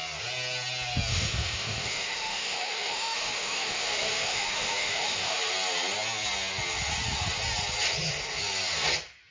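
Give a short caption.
A NorthridgeFix Grinding Pen NF.V2's small motor spinning a cutting disc against a connector's metal pin, with a high grinding hiss.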